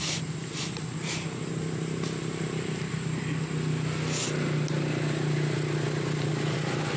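A steady low engine hum, growing louder from about halfway through, with a few short clicks and rustles.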